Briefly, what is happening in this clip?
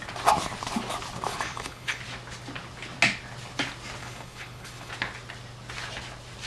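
Havanese and Kooikerhondje puppy play-fighting on a woven rag rug: irregular scuffling of paws and bodies with short dog play noises.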